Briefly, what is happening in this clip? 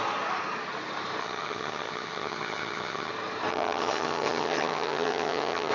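A vehicle engine idling steadily, with voices in the background.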